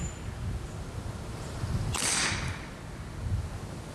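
.25 caliber Evanix Viper semi-automatic PCP air pistol firing one shot about two seconds in: a sharp report that fades over about half a second.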